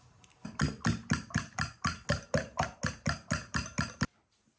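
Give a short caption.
A few sharp clicks.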